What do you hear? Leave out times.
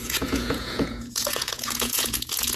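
Foil Pokémon Brilliant Stars booster pack crinkling as it is handled.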